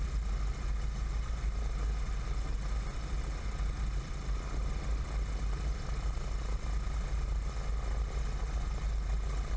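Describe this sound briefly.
Radial engine of a WACO YMF-5 biplane, a Jacobs R-755 seven-cylinder, running at low taxi power. It gives a steady deep rumble that does not rise or fall.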